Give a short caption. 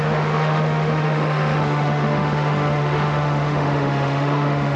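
Kawasaki SX-R 1500 stand-up jet ski's four-cylinder four-stroke engine running at a steady cruising throttle, with water rushing along the hull.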